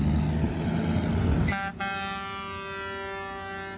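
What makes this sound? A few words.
truck air horn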